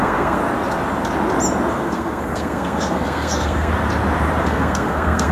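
TGM4 diesel-hydraulic shunting locomotive's engine running as it creeps along at low speed, its low drone growing stronger about halfway through. A few short bird chirps sound over it.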